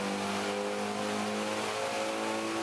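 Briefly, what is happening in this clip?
Turbocharged Hyundai Genesis Coupe engine making a wide-open-throttle dyno pull.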